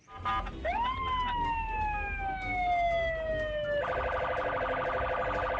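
Police car siren: a tone sweeps up and then falls slowly over about three seconds. About four seconds in, it switches to a fast pulsing warble. A low rumble runs underneath.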